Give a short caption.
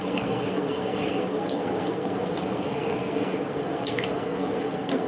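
Sticky, wet squelching of hands kneading raw chicken pieces in a thick tandoori marinade paste in a bowl: small irregular wet clicks and smacks over a steady low background hum.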